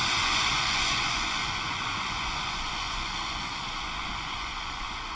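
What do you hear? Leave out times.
German Federal Railway class 01 Pacific steam locomotive 001-181 with its train heading away down the gradient.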